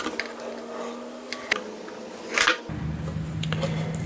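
Small clicks and taps from handling a micro limit switch and its wires with a screwdriver, with one sharper click about two and a half seconds in.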